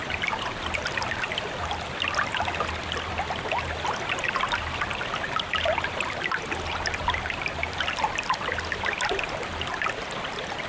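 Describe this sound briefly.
Recorded forest stream: water babbling and trickling steadily, with many small gurgles and splashes.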